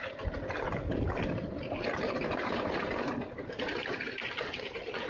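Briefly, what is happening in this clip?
Mountain bikes being ridden through a shallow river: water splashing and trickling around the wheels, with scattered light clicks throughout.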